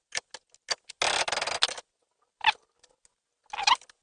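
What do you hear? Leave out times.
Intermittent clinks, rattles and scrapes of aluminium brackets and metal tools being handled at a bench vise, in short irregular bursts with quiet gaps between them.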